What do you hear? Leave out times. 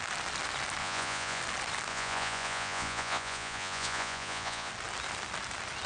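Steady rain falling on a pond, an even hiss that holds at one level throughout.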